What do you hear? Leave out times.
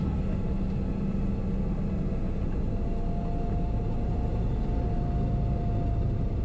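Single-engine ski-equipped light aircraft's piston engine and propeller running steadily as it taxis on skis across glacier snow, heard from inside the cabin as a loud, even drone.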